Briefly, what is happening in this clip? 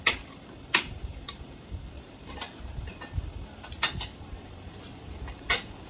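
A spoon clinking and scraping against ceramic plates and bowls while food is served and eaten: several sharp, separate clinks.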